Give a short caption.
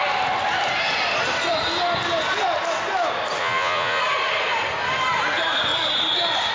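Indoor volleyball play: athletic shoes squeaking on a hardwood court, the ball being struck, and many players' and spectators' voices calling and shouting, all echoing in a large hall.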